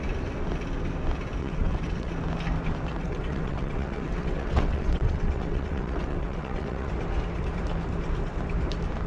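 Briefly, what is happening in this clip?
Bicycle ride sounds: the rear freewheel hub ticking in a steady ratchet pattern, with creaks and rattles from the bike and tyre-on-asphalt noise.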